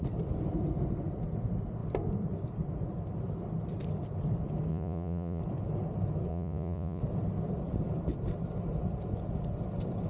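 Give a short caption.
Steady rumble of wind on a bike-mounted camera's microphone and a bicycle's tyres rolling on a paved path, with scattered small ticks and rattles.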